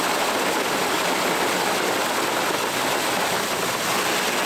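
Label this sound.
concrete pump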